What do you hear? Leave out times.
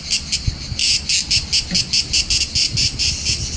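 Cicadas singing in chorus, a dense high buzz.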